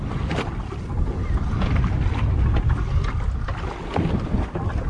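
Wind buffeting the microphone aboard a small boat at sea, with water sounds, gusting louder about two seconds in. Scattered small clicks and knocks sound over it.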